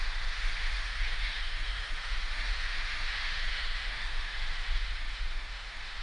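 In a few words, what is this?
model steam locomotive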